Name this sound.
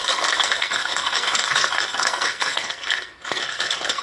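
cocktail shaker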